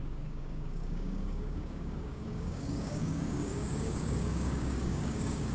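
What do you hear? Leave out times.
Scania OmniLink CL94UB city bus's diesel engine running.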